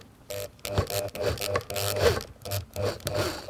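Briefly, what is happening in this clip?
Electric drill run slowly, its bit scraping and rubbing into pallet wood to cut a shallow counterbore. The sound is quiet and comes in short, irregular bursts.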